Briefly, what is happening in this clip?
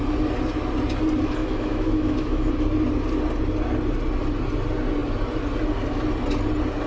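John Deere 7810 tractor's six-cylinder diesel engine running steadily at full road speed, heard from inside the cab as a constant low drone with a steady hum.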